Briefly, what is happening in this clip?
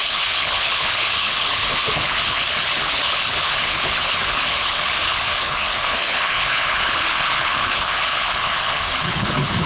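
Sugar and palm sugar melting with water in a hot nonstick wok and sizzling.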